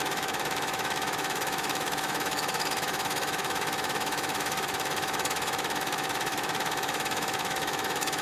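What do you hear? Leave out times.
8 mm film projector running: a steady mechanical whir with a fast, even clatter and a constant whining tone.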